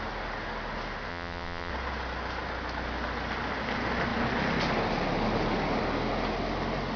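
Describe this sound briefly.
Street traffic.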